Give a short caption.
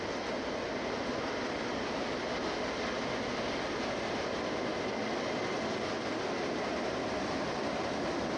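Class 08 diesel shunting locomotive 08605, with its English Electric six-cylinder diesel engine, running steadily as it hauls a train of wagons slowly towards the listener, growing gradually louder as it approaches.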